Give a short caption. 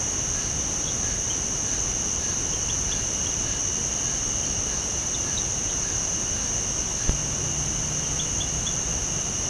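Night insect chorus of crickets: a steady, high-pitched trill.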